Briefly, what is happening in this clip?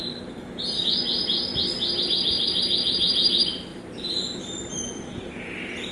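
A nestling bird begging while being hand-fed: a short high call.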